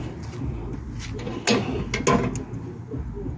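Two sharp metal clanks about half a second apart as the steel firebox lid of an Old Country Pecos offset smoker is opened.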